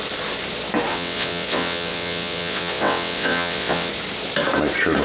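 Diced onion, celery and bell pepper sizzling steadily with flour in butter and sausage drippings in a pot on the stove, the flour cooking in the fat. A spoon knocks and scrapes against the pot now and then as it is stirred.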